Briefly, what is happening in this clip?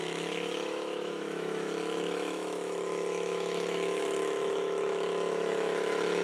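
Small garden pulling tractor's engine running steadily at full throttle as it drags a weighted pulling sled, at a constant pitch and growing gradually louder as it comes closer.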